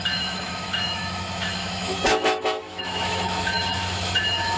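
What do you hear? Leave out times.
Norfolk Southern diesel freight locomotives sounding the air horn for a grade crossing: one long blast.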